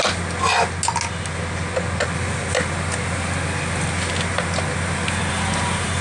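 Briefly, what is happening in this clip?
Scattered sharp metal clicks and taps of a screwdriver working the terminal screws on a water heater's heating-element flange.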